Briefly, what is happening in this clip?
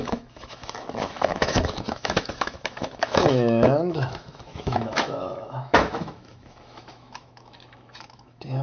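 Hands tearing open and crinkling trading-card pack wrappers and handling cardboard card boxes: an irregular run of rustles, crackles and sharp clicks, with brief humming in between.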